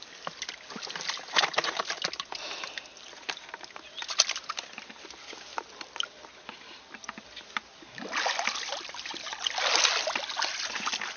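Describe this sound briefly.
Hands scooping and sloshing in muddy water at the bottom of a dug hole.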